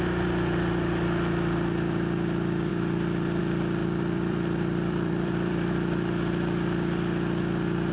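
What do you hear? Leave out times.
Motorcycle engine and exhaust running at a steady cruising speed, with wind rush over the microphone.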